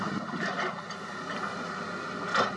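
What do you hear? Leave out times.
Wheel loader's diesel engine working under load as it pushes soil and rock, a steady heavy machinery rumble.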